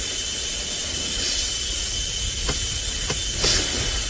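Steady low rumble and hiss with a faint, thin high whine, and a couple of faint clicks about three seconds in.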